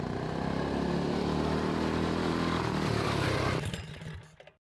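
Go-kart engine running under throttle, growing louder over about four seconds, then cut off abruptly and tailing away to a moment of silence.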